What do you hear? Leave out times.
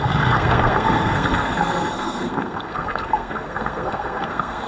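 Scuba diver breathing through a regulator underwater.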